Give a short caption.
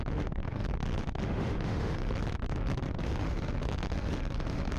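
Loud, steady wind rumble on the microphone of a camera riding on a moving bicycle.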